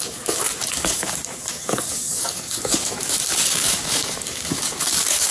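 Clear plastic shrink wrap being peeled off a cardboard box: scattered small crinkles and clicks, turning into a denser, louder crinkling about four and a half seconds in.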